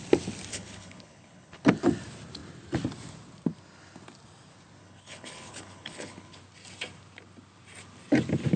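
Kayak seat latches being unlatched and the seat frame handled: several separate plastic-and-metal clicks and knocks over the first few seconds, then a quick cluster of rattling knocks near the end.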